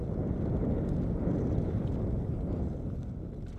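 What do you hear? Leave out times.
Wind rushing over the camera's microphone, mixed with the tyres of a Nukeproof Mega 275 enduro mountain bike rolling fast over a dirt trail.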